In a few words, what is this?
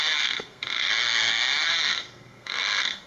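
metal detector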